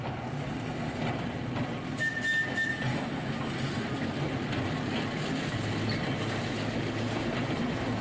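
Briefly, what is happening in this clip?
Manx Electric Railway electric tram car and trailer running along the track: the hum of the motors and the rumble and clatter of steel wheels on rail build as it approaches and are loudest as it passes close.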